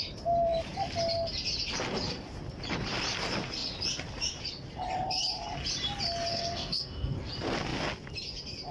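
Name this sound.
dove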